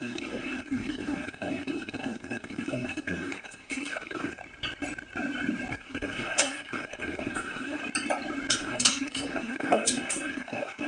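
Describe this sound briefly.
Steady hum or whoosh of room machinery.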